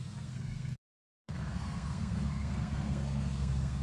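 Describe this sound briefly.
Steady low engine hum of a motor running at an even pitch.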